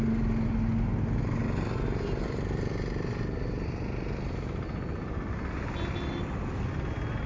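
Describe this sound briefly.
Road traffic noise heard from a two-wheeler at a junction.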